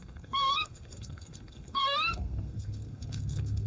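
Two short, wavering, squeaky complaining calls from a small pet curled up in a fleece hanging pouch, the second coming about a second and a half after the first.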